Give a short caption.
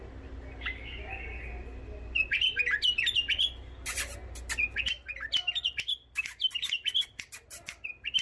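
White-eared bulbul singing in short, repeated, rough-toned chirping phrases.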